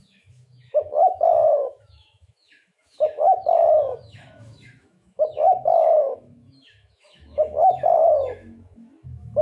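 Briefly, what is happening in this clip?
Spotted dove cooing steadily.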